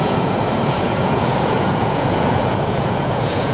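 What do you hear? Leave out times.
A 1992 stock London Underground Central line train accelerating away from the platform.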